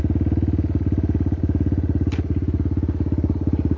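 Small dirt bike engine idling steadily with a rapid, even putter, holding one pitch with no revving.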